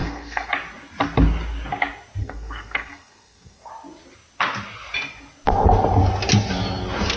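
Scattered knocks, clicks and shuffling footsteps of people moving and handling things near the microphones. About five and a half seconds in, a sharp knock, the loudest sound here, and an acoustic guitar's strings ringing on as the guitar is handled.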